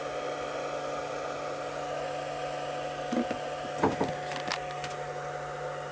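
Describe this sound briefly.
A running 500 W pure sine wave inverter makes a steady electrical hum and whir.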